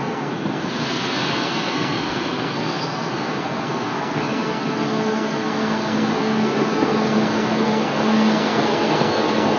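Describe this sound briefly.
São Paulo Metro Line 1 train running out of an underground station past the platform, with a steady rumble of wheels on rails.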